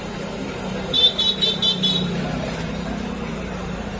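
A high-pitched vehicle horn beeps about five times in quick succession about a second in, over a steady low hum of street traffic.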